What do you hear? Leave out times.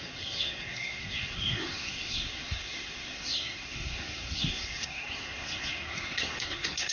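Small birds chirping intermittently.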